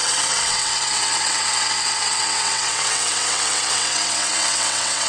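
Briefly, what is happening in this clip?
A 12-volt 300 psi portable tyre-inflator air compressor running steadily, pumping air into a balloon.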